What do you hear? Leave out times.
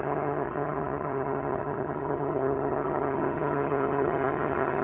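Several large hanging gongs played with mallets, blending into one dense, sustained wash of overtones.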